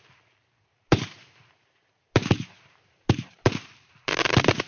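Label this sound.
firework cake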